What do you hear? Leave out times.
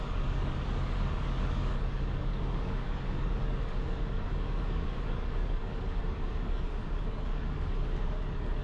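MaxxForce DT inline-six diesel of a 2010 IC FE school bus running steadily under way, with road noise.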